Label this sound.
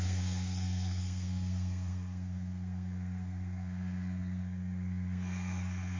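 waves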